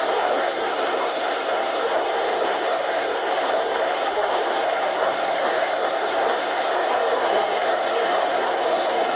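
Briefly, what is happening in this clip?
Harbor Freight 93212 7x10 mini lathe running at speed, its variable-speed motor and gearing making a steady whine with several held tones, including a high one. The tool bit is taking very light cuts off an aluminum lens barrel.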